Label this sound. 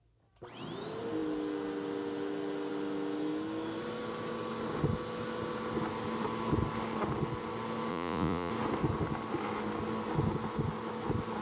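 vacuum cleaner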